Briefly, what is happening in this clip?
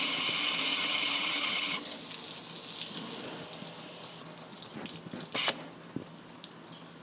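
A steady hiss of water spraying onto a gas grill, splashing off its lid and control panel and pouring onto the concrete.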